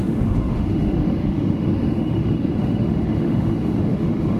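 Steady cabin noise inside a Boeing 737-800 taxiing: the low rumble of its CFM56 turbofan engines and airframe, even in level throughout, with a faint thin tone above it.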